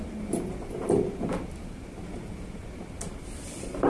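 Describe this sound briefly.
Irregular light clicks and knocks of small tools and a high-voltage cable being handled and set down on a workbench, a dozen or so scattered through.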